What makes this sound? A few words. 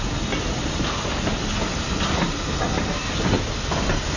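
steam locomotive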